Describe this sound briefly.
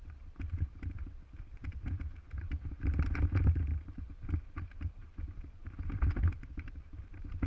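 Wind rumbling over an action camera's microphone while a mountain bike rides over a rough dirt and gravel track, with the bike and camera mount rattling throughout.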